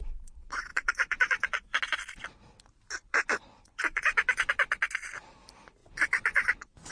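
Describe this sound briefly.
Dolphin burst-pulse calls.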